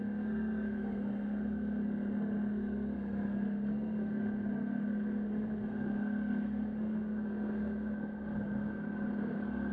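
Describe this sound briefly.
Can-Am Outlander ATV engine running steadily at a constant pitch, with no rise or fall in speed.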